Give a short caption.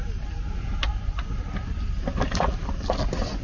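Knife slicing cooked meat held with a fork on a small wooden cutting board, with scattered light clicks and knocks as the blade and fork meet the board, over a low steady rumble.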